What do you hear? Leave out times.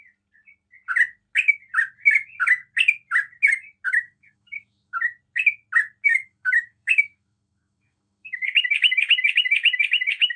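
Yellow-vented bulbul singing its rapid bubbling chatter (the 'ropel' style).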